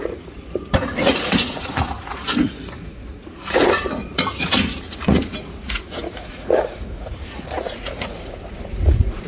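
A hand tool digging, chopping and scraping through dry, lumpy soil in a styrofoam box, an irregular series of crunches, scrapes and knocks. Near the end, gloved hands rake and rub through the soil.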